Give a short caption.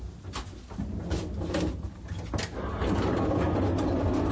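Handling noise from a handheld phone: scattered clicks, knocks and rubbing.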